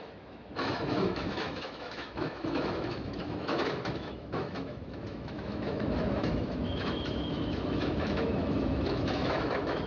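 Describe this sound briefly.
Backhoe loader's diesel engine running under load while its bucket wrenches apart a shopfront's sheet-metal awning and signboards: repeated crashes, scraping and rattling of metal and debris.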